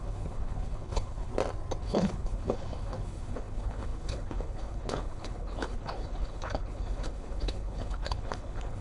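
Close-miked chewing of a soft Sukkari date stuffed with salted butter and almond, with irregular small crunches as the almond is bitten through, over a steady low hum.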